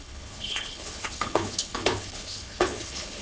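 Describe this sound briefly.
Carrot halwa frying softly in a pressure cooker pot, a steady low sizzle.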